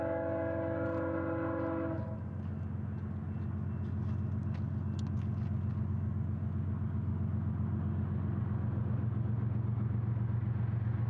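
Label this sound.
freight train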